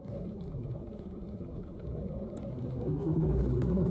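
Car engine and road noise heard from inside the cabin while driving, a steady low hum that grows louder through the second half.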